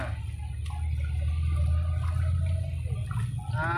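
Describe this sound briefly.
A steady low rumble with faint, scattered voices.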